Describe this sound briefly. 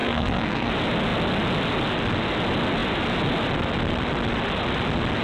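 Steady, loud rush of airflow and propeller noise picked up by a small camera riding on an electric ParkZone T-28 Trojan radio-controlled model plane in flight, with a faint low hum that comes and goes.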